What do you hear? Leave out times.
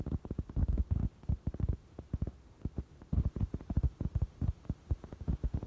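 Wind buffeting the phone's microphone: a low, choppy rumble of irregular gusts that covers the sound of the track.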